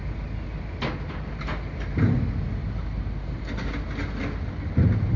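Boat engine running with a steady low rumble under a scatter of knocks and clatters, with two louder thumps about two seconds in and near the end.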